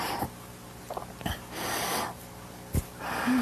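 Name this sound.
breathing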